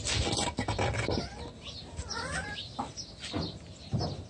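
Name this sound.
monkey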